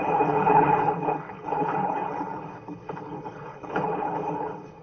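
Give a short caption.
Sewer inspection camera's push cable being drawn back through the pipe and onto its reel.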